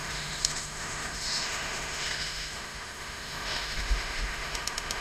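Mountain bike rolling fast downhill on asphalt: steady wind rush over the camera microphone with tyre noise, and a quick run of light clicks near the end.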